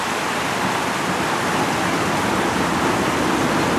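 A steady, even rushing noise with no breaks or distinct events.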